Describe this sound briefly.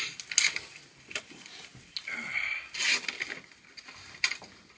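Gift wrapping paper rustling and tearing as a present is unwrapped by hand, in short irregular bursts of crinkling.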